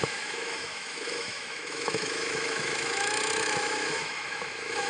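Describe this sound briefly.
Go-kart engine heard on board while lapping, its pitch rising and falling repeatedly as the driver accelerates out of corners and lifts off into them. A few sharp knocks cut through.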